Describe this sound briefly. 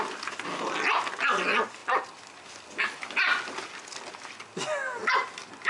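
Cardigan Welsh Corgi puppies yapping while play fighting: about ten short, high-pitched barks and yips in quick, irregular bursts.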